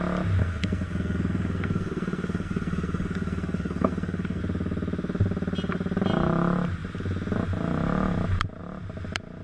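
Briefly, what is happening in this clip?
Motorcycle engine running steadily while riding on a wet, flooded road, with a few short louder rushes of noise.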